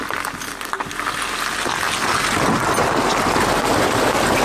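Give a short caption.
Vehicle tyres crunching slowly over a gravel boat launch as a minivan backs a boat trailer into the water, with water sloshing around the trailer.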